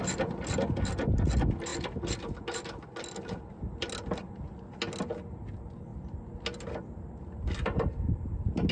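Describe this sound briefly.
Hand ratchet wrench clicking in quick, repeated strokes while tightening the mounting nuts of a newly fitted truck air spring (airbag).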